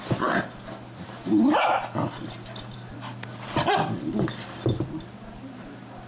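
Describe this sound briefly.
A dog barking in play, trying to get the other dog to play.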